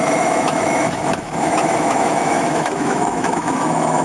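Electric drive motor of an 84-volt 1971 VW Beetle conversion whining steadily under heavy load on a very steep climb, drawing a lot of amps, heard from inside the cabin over road noise and a few clicks. The level dips briefly about one and a half seconds in.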